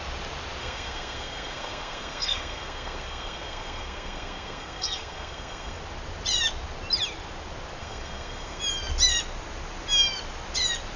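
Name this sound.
animal call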